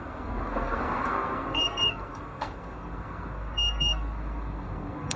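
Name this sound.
turn signal beeper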